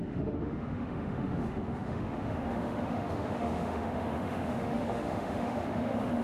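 Steady low rumble and hum of a tram, with no breaks, as an articulated tram goes by close at hand.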